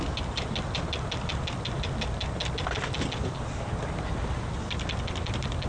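A rapid, even run of short high chirps, about six a second, that pauses for about a second midway, over a low outdoor rumble.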